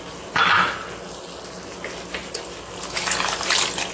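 Thin tomato sauce rinsed with water poured from a glass blender jar into a stainless steel skillet of ground beef and vegetables, splashing for most of a second near the end. A brief clatter of kitchenware sounds about half a second in.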